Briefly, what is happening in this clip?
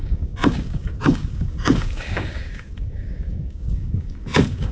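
Folding hand saw cutting into a dead standing tree trunk.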